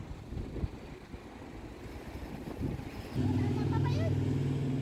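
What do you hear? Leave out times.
Low rumbling wind noise on the microphone.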